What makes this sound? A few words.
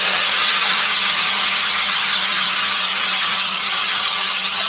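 angle grinder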